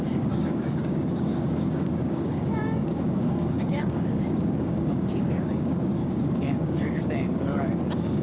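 Loud, steady cabin noise of a jet airliner in flight, an even rumble and rush of engine and air noise.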